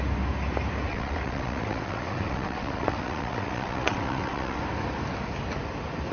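Steady low rumble of motor vehicle traffic, with two short light clicks about three and four seconds in.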